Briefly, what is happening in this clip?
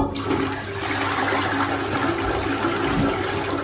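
Ideal Standard Alto back-to-wall toilet flushed from its Grohe push button.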